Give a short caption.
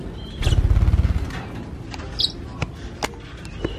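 Caged lovebirds giving scattered short, high chirps.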